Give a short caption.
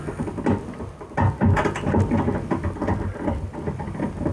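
Irregular clicks, taps and knocks of a screwdriver and hands working on the magnetron and metal chassis of an opened microwave oven as the magnetron is unscrewed and worked loose.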